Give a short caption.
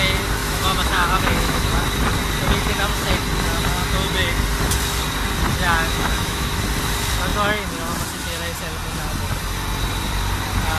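Motorized outrigger boat (bangka) running fast across open water.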